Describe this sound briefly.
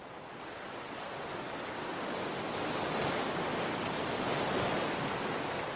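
Ocean waves washing onto a beach, with no other sound.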